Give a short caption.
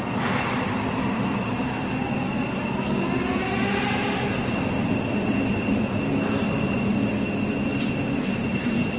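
A steady high-pitched drone of forest insects runs throughout. Over it come a few brief squealing calls, from long-tailed macaques.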